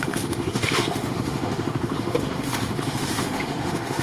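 Wet water weeds and mud rustling, crackling and squelching as hands rummage through them, with water trickling and dripping. There are brighter swishes about a second in and again past three seconds.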